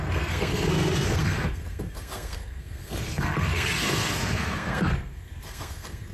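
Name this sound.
card scraping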